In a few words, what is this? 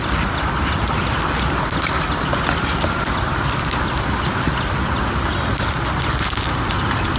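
outdoor ambience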